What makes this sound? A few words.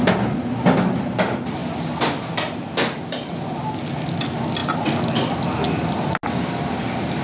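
steel bowl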